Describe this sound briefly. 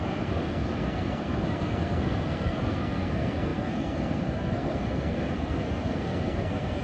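Steady rush of ocean surf breaking along a wide beach, with wind buffeting the microphone.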